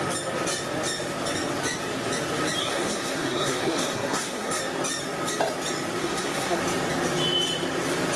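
A bare hand squeezing and sloshing tomatoes and spices in the watery rasam base in an aluminium pot, giving quick, repeated wet squelches and splashes. Under it is steady, loud stall noise.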